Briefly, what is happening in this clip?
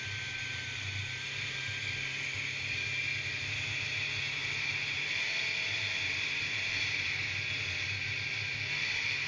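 Snowmobile engine running steadily while the sled rides along a trail.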